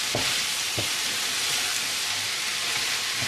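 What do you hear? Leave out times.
Bulgur and grated tomato sizzling in a nonstick frying pan while being stirred with a wooden spoon, a steady hiss with the spoon knocking against the pan a few times.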